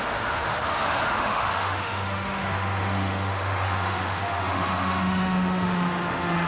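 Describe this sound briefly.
Steady mechanical roar of machinery.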